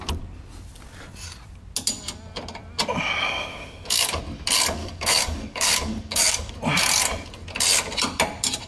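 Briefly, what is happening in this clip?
Torque wrench ratcheting a shock-mount bolt down, its pawl clicking in quick irregular runs, with occasional clinks of steel tools.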